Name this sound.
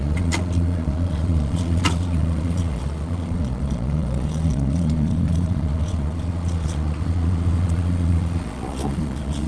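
boat engine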